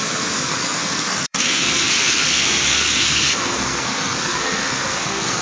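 Steady rush of river rapids and waterfall water. There is a brief dropout about a second in, and the rush is brighter for the next two seconds.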